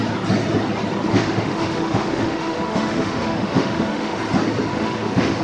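Automatic wire mesh welding machine running: a steady electrical hum under a sharp mechanical clack that repeats roughly once a second as the welding head fires and the mesh is advanced.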